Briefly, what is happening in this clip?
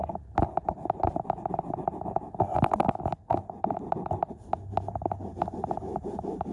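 Hand scrubbing the car's floor carpet with a cleaning pad close to the microphone: a rubbing, scouring noise broken by many irregular clicks and knocks.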